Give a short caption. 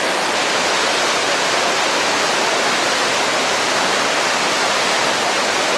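The Rhine Falls, a broad river waterfall, pouring over rocks: a steady, unbroken rush of crashing water.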